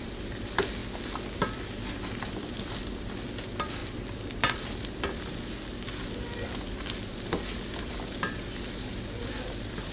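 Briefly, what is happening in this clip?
Shrimp and asparagus sizzling in a frying pan as they are stir-fried.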